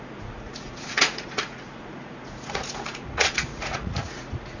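Sheets of paper and a clipboard being handled and set down on a desk: rustling with a few sharp taps and knocks.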